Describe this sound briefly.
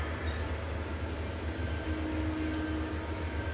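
Steady low hum, typical of an energized power transformer, with a few sharp clicks or knocks.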